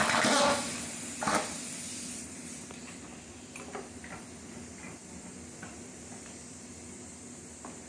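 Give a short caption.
Metal tools clattering during an engine teardown over a steady hiss.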